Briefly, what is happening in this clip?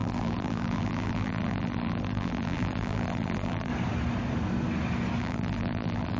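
Large truck engine running steadily at a constant speed, a steady unchanging hum over a wash of outdoor noise.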